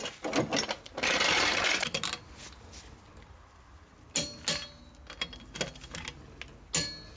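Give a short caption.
Metal clinks and knocks from refitting a car's steel road wheel with its wheel bolts and a wheel brace. A few loud sharp knocks come first.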